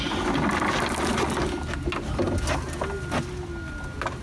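Sand from a playground sand-crane bucket rushes down a chute for about a second and a half. A few sharp knocks follow.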